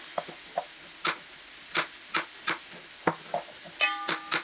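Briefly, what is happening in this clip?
Chef's knife slicing mushrooms on a plastic cutting board: sharp taps of the blade striking the board, coming in irregular runs of a few cuts with short pauses between.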